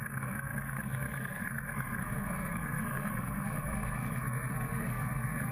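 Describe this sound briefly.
Motorcycle engine running steadily at cruising speed, recorded on the moving bike.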